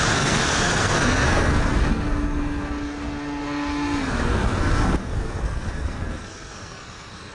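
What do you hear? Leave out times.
Electric motor and propeller of a ParkZone T-28 radio-controlled model plane, heard from a camera mounted on the plane: a steady whine under heavy air rush.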